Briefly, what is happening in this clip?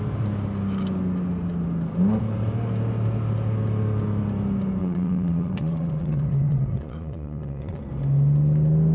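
BMW E46 330i ZHP's M54 3.0-litre inline-six, heard from inside the cabin. The revs fall away.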